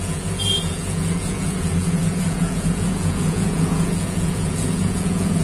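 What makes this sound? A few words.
engine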